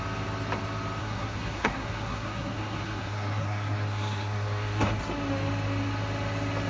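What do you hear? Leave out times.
Heavy diesel engine of a concrete pump and mixer truck running steadily with a low hum.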